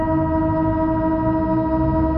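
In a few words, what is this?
train horn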